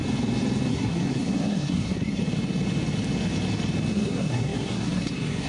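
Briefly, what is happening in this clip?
Steady low mechanical drone of a running motor, with a few faint steady high tones above it.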